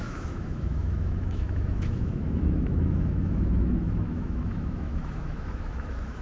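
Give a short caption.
City street background.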